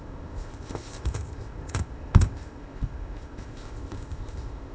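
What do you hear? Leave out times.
Typing on a computer keyboard: irregular, scattered keystrokes.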